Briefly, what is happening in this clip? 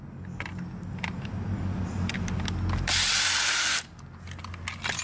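Power screwdriver running in short bursts as screws are backed out of a plastic lock housing, with small clicks of parts being handled between runs.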